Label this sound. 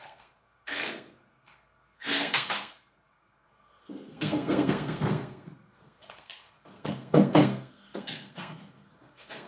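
cordless drill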